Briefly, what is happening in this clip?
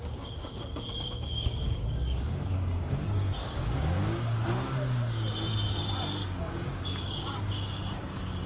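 A vehicle engine runs close by amid street traffic, a steady low hum.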